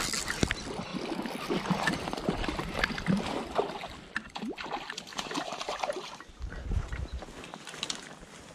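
A hooked trout thrashing and splashing at the surface of a small stream. Mixed with it are rustling and knocking from the angler's jacket and gear as he works the rod and takes up a landing net.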